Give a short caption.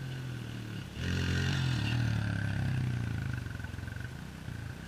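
Small dirt bike engines running and revving across the field, rising and falling in pitch.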